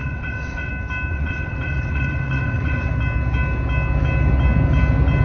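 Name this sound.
crossing bell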